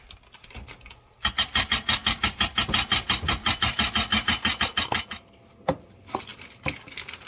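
A fast, even run of sharp knocks, about eight a second, lasting about four seconds. A few single clicks follow, and a faint hiss rises near the end.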